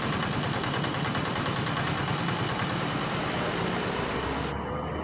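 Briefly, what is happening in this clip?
Kubota single-cylinder diesel engine running steadily, driving the belt-driven pump of an asphalt sprayer.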